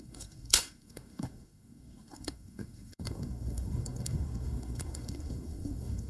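Scattered small clicks and one sharp snap about half a second in. A little past halfway it cuts suddenly to a wood fire burning, a steady low rumble with crackling.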